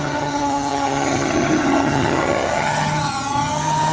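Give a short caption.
Align T-Rex 700 nitro RC helicopter flying aerobatics: its glow engine and rotor whine.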